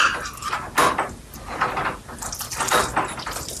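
A spoon scraping and tapping cooked rice out of a metal measuring cup into a pot: a few faint clicks spread out, with a short scrape a little past the middle.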